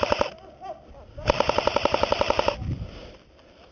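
Cyma AK74M airsoft electric gun firing on full auto: the tail of one rapid burst, then a second burst of just over a second starting about a second in.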